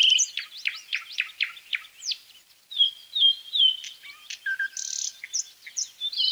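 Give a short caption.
Songbirds singing.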